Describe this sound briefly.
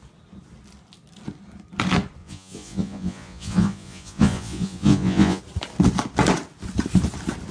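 Packing tape being peeled and torn from cardboard boxes while cardboard flaps scrape and rustle as they are opened.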